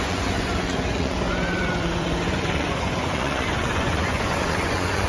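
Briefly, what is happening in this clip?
Helicopter flying low overhead, its rotor and engines making a loud, steady low-pitched drone over a broad hiss.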